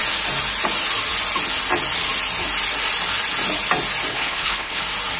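Ginger-garlic paste and onions sizzling in hot oil in a kadai, stirred with a spatula that scrapes the pan about once a second.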